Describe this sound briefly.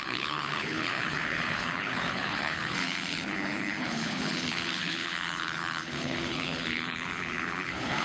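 MX1-class motocross bikes racing on a dirt track, their engines revving up and falling back again and again through turns and jumps.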